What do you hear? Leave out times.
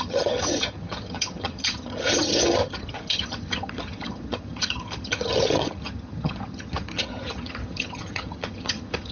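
Close-miked mouth sounds of a person eating yukgaejang, spicy Korean beef soup, with chopsticks. There is steady wet chewing full of small clicks, broken by several longer slurps.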